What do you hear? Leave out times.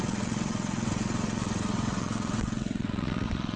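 Small engine of a homemade garden tractor running steadily under load, with scattered scraping and crunching as a rear-mounted tine breaks up packed snow.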